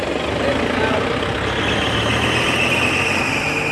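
A vehicle engine running nearby with a steady low hum; about halfway through, a steady high-pitched tone comes in over it.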